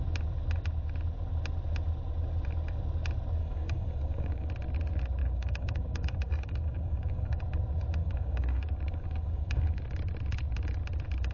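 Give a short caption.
Piper Warrior's four-cylinder Lycoming engine and propeller running steadily, heard inside the cabin as a deep, even drone, with many small clicks and rattles as the plane rolls on the ground.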